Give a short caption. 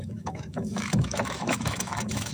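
Small fishing boat at sea: a steady low rumble of water against the hull.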